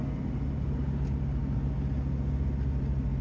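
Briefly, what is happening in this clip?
Bobcat compact excavator's diesel engine running steadily, heard from inside the cab, with a higher whine that wavers in pitch as the boom and bucket dig. Three short bursts of rapid clicking.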